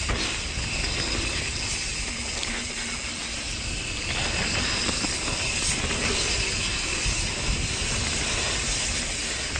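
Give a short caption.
Mountain bike being ridden over a rough gravel trail: wind rushing over the camera microphone with the tyres, chain and frame rattling.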